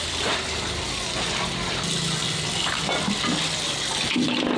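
Tap water running in a steady hiss into a metal wok while meat is rinsed in a plastic colander, with a few light knocks about three seconds in and a louder stretch shortly before the end.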